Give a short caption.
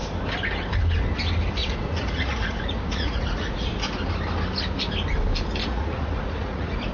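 A flock of budgerigars chirping and chattering, many short calls overlapping.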